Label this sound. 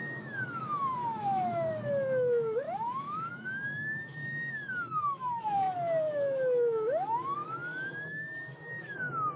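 siren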